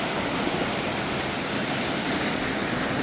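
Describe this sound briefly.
Rocky mountain stream rushing over a small cascade, a steady hiss of fast water.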